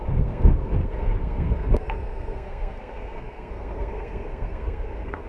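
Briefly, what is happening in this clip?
Wind buffeting the microphone over tyres rolling and rattling on a dirt and gravel road.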